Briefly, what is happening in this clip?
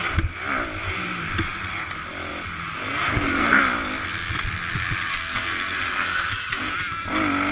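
Motocross bike's engine at race pace, revving up and dropping off again and again as the rider accelerates, shifts and backs off, with sharp knocks scattered through it as the bike hits bumps. Heard close up from the rider's own onboard camera.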